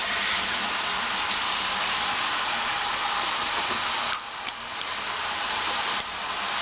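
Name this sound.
shower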